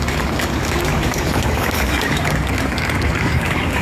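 Outdoor city street ambience: a steady low rumble with scattered faint clicks and faint snatches of distant voices.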